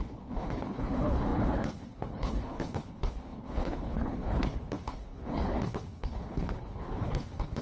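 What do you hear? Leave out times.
Fireworks display.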